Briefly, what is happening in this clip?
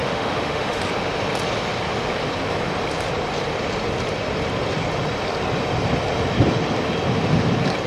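Mk2 passenger coaches rolling past on the track: a steady rush and rumble of wheels on rails.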